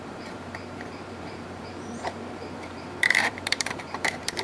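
Handling noise from a plastic portable radio being pressed and moved: a quick, irregular run of sharp clicks and crackles starts about three seconds in, over a faint steady hum.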